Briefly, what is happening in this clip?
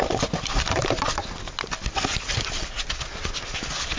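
Hurried footsteps thudding and swishing through dry swamp grass and brush, with handling knocks from the swinging camera and rifle.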